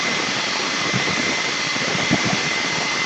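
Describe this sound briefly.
Handheld hair dryer running steadily, a constant blowing rush with a thin high whine, used to dry a freshly sprayed coat of leather dye.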